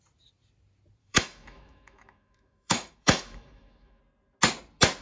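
Ball-peen hammer striking a steel punch to drive out the rivet of a worn chainsaw bar nose tip: five sharp metallic blows, one and then two quick pairs, each ringing briefly.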